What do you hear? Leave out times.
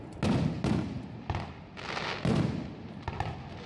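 Aerial fireworks shells bursting overhead.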